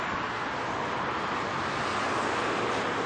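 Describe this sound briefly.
Loud, steady road traffic noise from cars and buses passing on a busy city street, with a low engine hum underneath.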